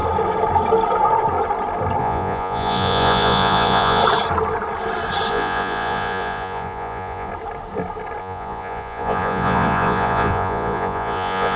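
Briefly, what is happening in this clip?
Scuba regulator breathing heard underwater.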